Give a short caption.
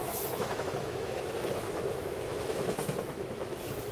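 Freight train of autorack cars rolling past at speed: a steady rumble of steel wheels on the rails, with brief high-pitched wheel squeals now and then.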